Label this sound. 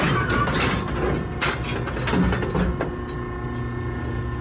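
bucking chute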